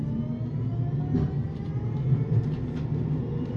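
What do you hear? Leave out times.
NF6D low-floor tram accelerating.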